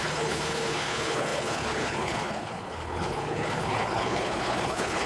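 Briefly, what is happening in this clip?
Diesel engine of a compact Kubota cab tractor running steadily under load while it pushes wet, heavy snow with a front plow.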